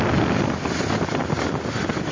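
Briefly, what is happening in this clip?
Moving motor traffic on a road: a steady rumble and hiss of engines, tyres and wind.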